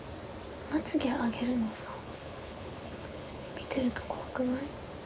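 A woman's soft voice in two short, quiet vocal phrases, one about a second in and another about four seconds in, over near-silent room tone.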